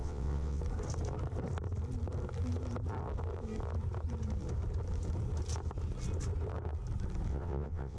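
Wind and rain on an action camera's microphone in a downpour: a steady low rumble of wind buffeting, with scattered patter of raindrops.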